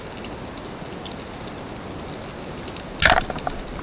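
Band-powered speargun (Michelangelo Demo 2 85) fired underwater: one sharp crack about three seconds in, followed by a few fainter clicks, over a low steady underwater hiss.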